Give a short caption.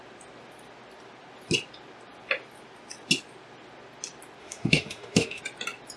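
Irregular small clicks and light knocks of a graphics card's shroud and parts being handled and worked loose, with a few duller thumps as pieces are set down or pried.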